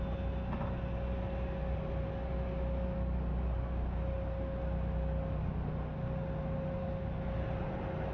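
2015 KTM 690 Enduro R's single-cylinder engine idling steadily while the bike waits at a gate, with a thin steady whine above the engine note and a faint click about a second in.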